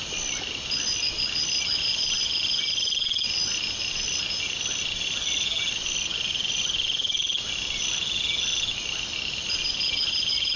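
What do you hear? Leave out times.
Night insects calling.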